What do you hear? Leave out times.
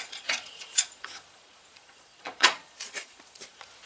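Light metallic clicks and taps of a motorcycle brake caliper being handled in a bench vise.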